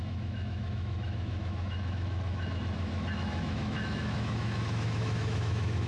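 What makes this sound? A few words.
toy train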